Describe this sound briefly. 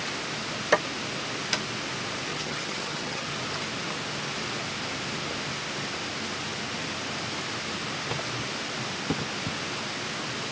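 Stream water running steadily.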